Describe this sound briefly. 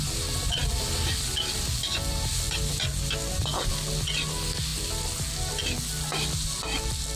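Onions and garlic sizzling in hot oil in a metal wok, with a metal spatula stirring and scraping them, clicking against the pan many times.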